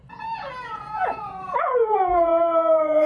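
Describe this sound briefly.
Siberian husky howling.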